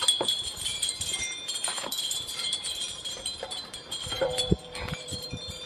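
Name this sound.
wind chime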